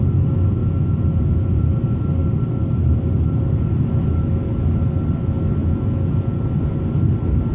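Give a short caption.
Steady rumble of a light rail car in motion, heard from inside the car.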